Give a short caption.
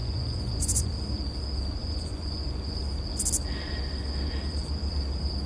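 Cricket chirping.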